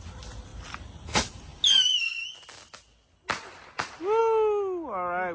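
Fireworks going off: several sharp cracks and a brief high whistle. Near the end comes a longer wavering tone that falls in pitch.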